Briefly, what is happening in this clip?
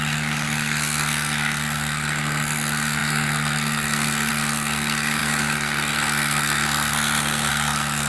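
An antique John Deere two-cylinder tractor engine running.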